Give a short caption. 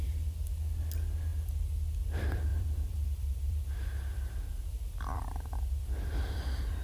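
Steady low room hum.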